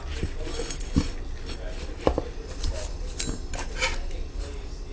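Scattered light clicks and taps of a fork and plate being handled at a table, over a low steady hum.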